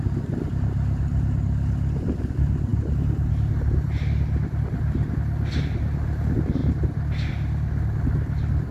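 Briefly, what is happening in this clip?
Wind buffeting the microphone, a heavy low rumble that rises and falls in gusts.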